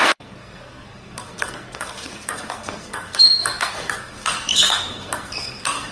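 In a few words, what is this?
table tennis ball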